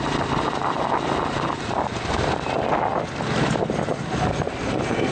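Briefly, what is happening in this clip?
Road and traffic noise heard from a vehicle driving along a street: a loud, uneven rumble and hiss with scattered knocks.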